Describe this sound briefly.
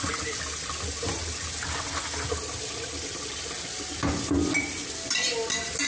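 Tap water running into a stainless steel sink over a colander of drained pizzoccheri, with a few knocks.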